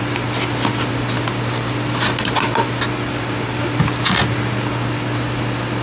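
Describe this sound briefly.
Stiff clear plastic blister pack holding DDR3 memory modules being handled and opened: scattered clicks, taps and crackles of the plastic, some in quick clusters, over a steady low hum.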